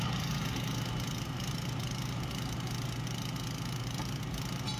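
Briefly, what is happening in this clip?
The small gasoline engine of a portable hydraulic rescue-tool power unit running steadily under load, driving a hydraulic spreader.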